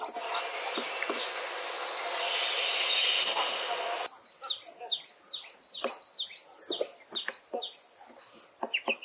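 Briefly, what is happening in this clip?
Forest ambience: many small birds chirping in short, high calls over a steady, high-pitched insect drone.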